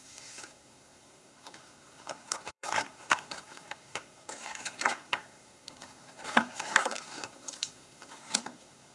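Crinkling and clicking of a torn plastic blister pack and its cardboard card as a Hot Wheels die-cast toy car is taken out and handled: a dense run of sharp crackles and taps for several seconds, thinning to a few scattered clicks near the end.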